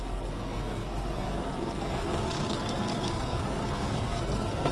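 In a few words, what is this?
aircraft engine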